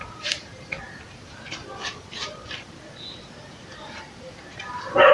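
Banana leaf rustling and crackling in short, faint bursts as hands fold it over the filling. Near the end a dog starts to howl, much louder, its pitch falling.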